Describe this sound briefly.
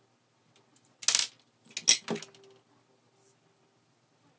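Short metallic clinks of hand tools being handled on a workbench.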